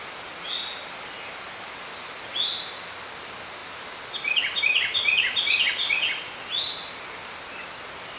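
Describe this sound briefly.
Songbirds calling.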